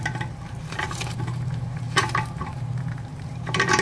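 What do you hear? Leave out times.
Socket wrench on an extension tightening the nuts on a toilet's closet bolts: irregular metal clicks, clinks and short scrapes of the socket on the nut and washer. A low steady hum runs underneath.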